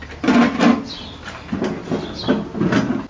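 A run of knocks, clanks and scrapes from a large aluminium cooking pot being handled on its metal stand. The two loudest knocks come about half a second in, then it quiets near the end.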